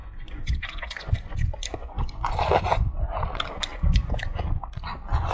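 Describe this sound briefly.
Close-miked mouth sounds of a person eating thick fried noodles: wet chewing and lip-smacking clicks throughout.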